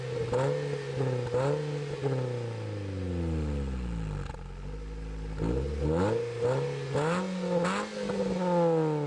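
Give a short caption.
Nissan Note Nismo S's 1.6-litre four-cylinder running through a Nismo titanium muffler.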